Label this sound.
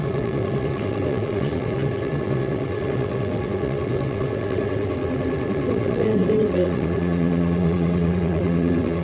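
potter's wheel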